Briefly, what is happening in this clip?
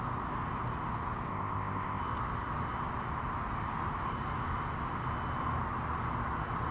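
Steady wind noise buffeting the microphone, over a constant low background hum.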